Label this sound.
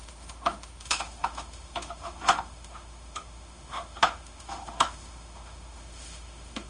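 spatula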